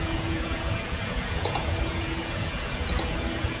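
Computer mouse clicking twice, about a second and a half apart, each time a quick double click, over a faint steady hum.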